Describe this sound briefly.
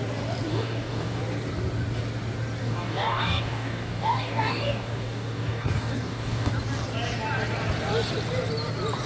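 Gymnasium ambience during power soccer play.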